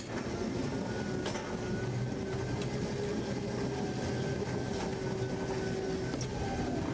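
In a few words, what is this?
ride car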